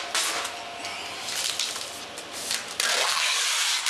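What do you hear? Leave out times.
Wide tape pulled off its roll in several noisy ripping stretches as it is stuck over a ceiling return-air grille.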